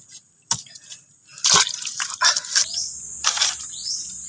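A blade or stick jabbing into wet mud while digging out a mud crab burrow: a run of sharp, wet strikes and squelches, about one a second. About three seconds in, a steady high insect hum starts.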